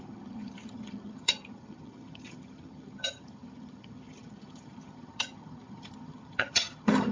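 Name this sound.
baklava syrup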